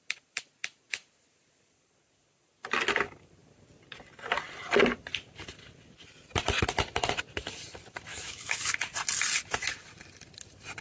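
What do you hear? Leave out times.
Lip balm packaging being unwrapped by hand: tearing and crinkling of the wrapping mixed with sharp little clicks.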